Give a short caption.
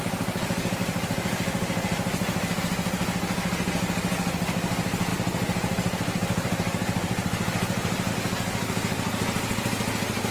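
An engine or motor running steadily at an unchanging speed, a constant low hum.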